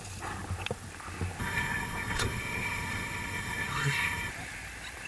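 Wind rushing over the camera microphone of a tandem paraglider in flight, a steady low rumble. About halfway through there is one sharp, loud click, and a little later a brief high tone that rises and falls.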